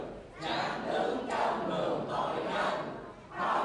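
A congregation reading scripture aloud in unison in Vietnamese, many voices together, with two short pauses between phrases: one about half a second in and one near the end.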